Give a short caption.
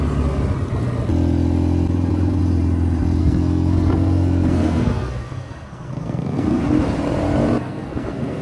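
Quad bike engine running while under way.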